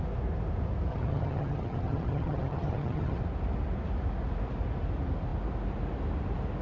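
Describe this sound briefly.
Steady low rumble of the Trillium-class self-unloading lake freighter CSL Welland passing close by.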